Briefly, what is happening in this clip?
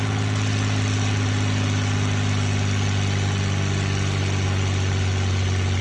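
A John Deere tractor's diesel engine running hard under dynamometer load. Its pitch sinks slowly and steadily as the load drags the revs down.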